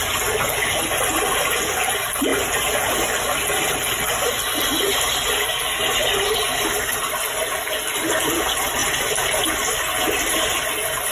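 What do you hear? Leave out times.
Steady rushing sound of running water, with small irregular ticks and splashes.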